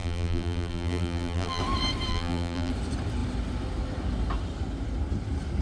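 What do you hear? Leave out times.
Volvo EC210D crawler excavator's diesel engine running steadily under hydraulic load as it digs dirt.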